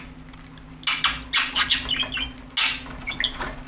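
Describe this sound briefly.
Pet budgerigar chirping and squawking in many short calls, mixed with sharp clicks.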